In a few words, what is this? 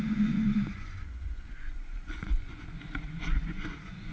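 zipline trolley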